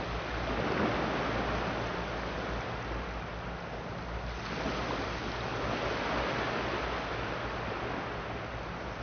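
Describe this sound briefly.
Small waves washing in over a shallow, flat sandy beach on an incoming tide.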